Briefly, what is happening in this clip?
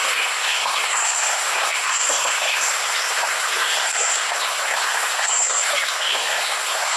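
A stream trickling steadily.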